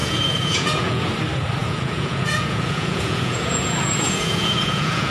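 Steady low engine rumble, with a faint high whine and a few light knocks over it.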